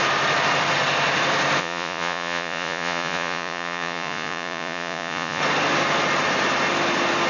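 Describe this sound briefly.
Mobile crane's engine running steadily while it swings a hoisted sailboat mast.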